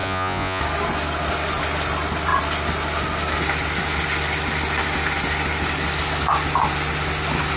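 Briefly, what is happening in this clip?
Onions, green chillies and boiled chana dal frying in oil in a steel kadai, a faint steady sizzle.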